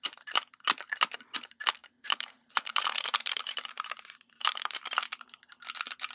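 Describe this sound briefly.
Long fingernails tapping and scratching on metal and plastic lipstick tubes close to the microphone: rapid clicks and light metallic clinks in several bursts, with short pauses between.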